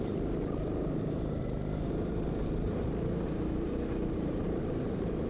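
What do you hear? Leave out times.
Kart engine running loud and steady at racing speed, heard from on board the kart as it laps the track.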